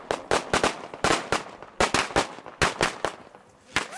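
Firecrackers going off in quick, irregular clusters of sharp bangs. Near the end, a whistle rises steeply in pitch.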